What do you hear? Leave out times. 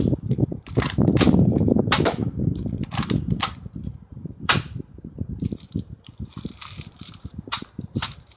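Daisy Powerline 340 spring-air BB pistol being cocked and fired repeatedly: a dozen or so sharp snaps at uneven intervals.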